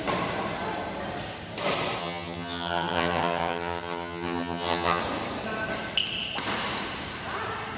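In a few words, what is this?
badminton racket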